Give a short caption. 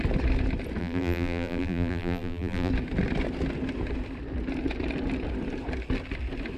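Mountain bike tyres rolling fast over a dirt and rock trail, with a steady rumble and frequent knocks and rattles as the bike goes over bumps.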